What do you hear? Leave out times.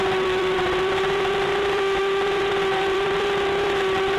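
Motors and propellers of a small six-rotor hexacopter, heard from its onboard camera, running with a steady whine.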